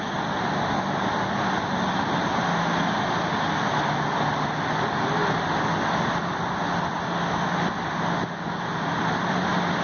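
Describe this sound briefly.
Steady rush of breaking surf with the low, steady drone of an AAV7A1 tracked amphibious vehicle's diesel engine as it drives into the waves.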